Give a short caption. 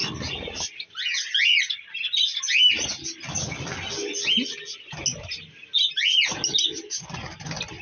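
A flock of small caged parrots (lovebirds, cockatiels and hagoromo budgerigars) chirping without a break: many short, high, arching chirps overlapping one another. Now and then there are knocks and rustles from handling at the cages.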